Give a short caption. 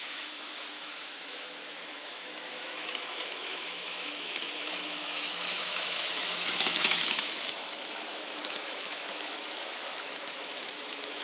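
N-gauge model trains running on the layout: a steady hissing rumble of small wheels and motors on the track with a faint hum.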